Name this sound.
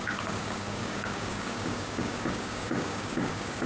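ticking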